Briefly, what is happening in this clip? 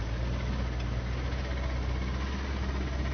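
The four-cylinder flathead (Go-Devil) engine of a 1948 Willys CJ2A/M38 jeep running steadily as the jeep drives slowly off-road over dirt and gravel.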